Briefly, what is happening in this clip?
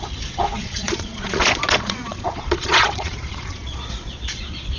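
Cleaver chopping a water snake on a round wooden chopping block.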